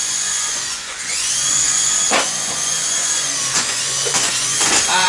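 Small electric RC helicopter with gyroscope in flight: its rotor motors whine steadily, dip about a second in and spin back up. A few sharp knocks sound during the flight.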